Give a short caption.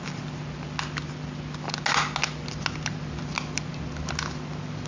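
Small screwdriver working the screws of a Philips HQ7340 electric shaver's plastic housing.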